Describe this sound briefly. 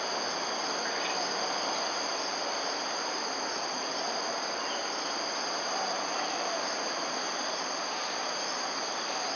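Steady insect chorus, a continuous high-pitched drone on several pitches at once, over a constant hiss of background noise.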